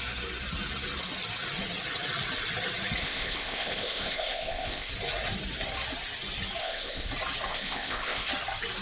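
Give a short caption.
Kitchen tap running into a rice cooker's inner pot in a stainless steel sink while a hand swirls the rice.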